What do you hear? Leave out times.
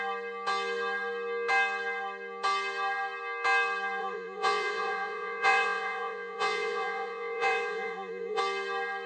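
The largest of the three Rudolf Perner (Passau) church bells, cast in 2009: 102 cm across, 615 kg, tuned to g'. It swings and rings on its own.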